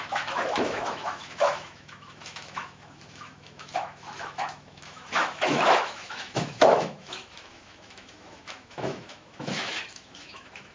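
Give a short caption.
Paper pulp slurry sloshing and splashing in a washi vat as a wooden papermaking mould (sugeta) is dipped and rocked back and forth. The water comes in uneven surges.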